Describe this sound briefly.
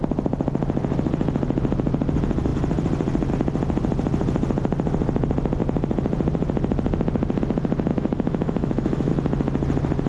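Small helicopter in steady flight, heard from a camera mounted outside the aircraft: rapid, even rotor blade chop over a constant engine drone and wind rush on the microphone.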